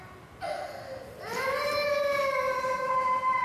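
A small child crying out: a short cry under half a second in, then one long held wail from about a second in, its pitch sagging slightly.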